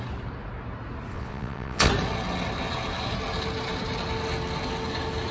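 Feeler FTL-618 tool room lathe's headstock and variable-speed drive running with a low steady hum. A single sharp clunk comes about two seconds in, after which a faint steady whine sits over the hum, with a small click near the end.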